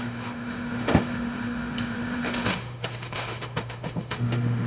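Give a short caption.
A hand screwdriver working screws out of an LED TV's plastic back cover: scattered light clicks and knocks of the tool, screws and casing.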